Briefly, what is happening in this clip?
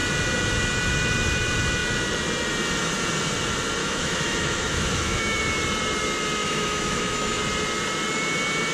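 Steady rush of airflow around an ultralight sailplane's cockpit and canopy in flight, with a few thin whistling tones that slowly drift in pitch.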